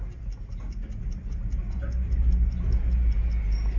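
Drocourt grande sonnerie carriage clock's platform escapement ticking, a rapid, even ticking heard with the clock's back door open, over a low steady hum.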